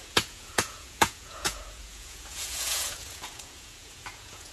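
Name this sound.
strikes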